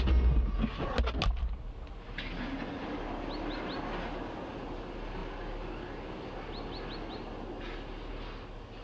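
Low rumble of a car driving, heard from inside the cabin, with a few sharp clicks; after a cut about two seconds in, a steady outdoor rumble and hiss with two brief bursts of small bird chirps.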